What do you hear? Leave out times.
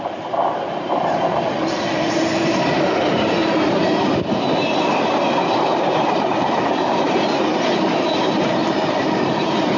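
Class 66 diesel freight locomotive and its long train of bulk-powder tank wagons passing at speed, the wheels clattering over the rails.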